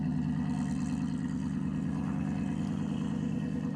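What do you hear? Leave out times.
Bowler off-road rally car's engine heard from inside the cabin, driving hard over rough dirt, with many knocks and rattles.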